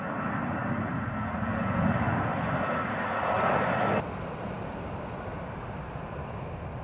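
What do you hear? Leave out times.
Jet engines of twin-engine airliners.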